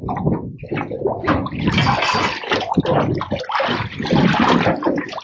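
Water sloshing and slapping against a small boat's hull, irregular and uneven, with stronger stretches about one and a half seconds in and again near the end.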